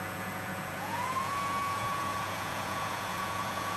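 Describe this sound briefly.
A vacuum cleaner running steadily.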